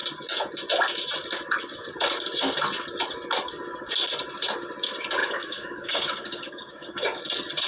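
Sea water splashing and lapping against the hull of a small outrigger fishing boat in short, irregular splashes, several a second.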